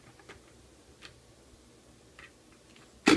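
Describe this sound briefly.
Sharp plastic clicks and knocks from a full-face motorcycle helmet being handled as its clear visor is raised.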